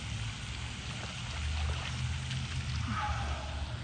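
Wind rumbling and buffeting on the microphone, with a few faint clicks and a brief higher sound about two and a half seconds in.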